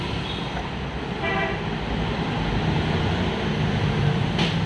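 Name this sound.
hammer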